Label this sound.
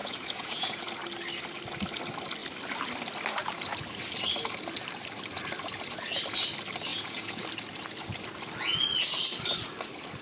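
bird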